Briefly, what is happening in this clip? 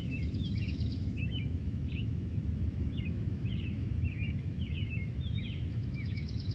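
Rural summer field ambience: a steady low rush of wind under songbirds chirping.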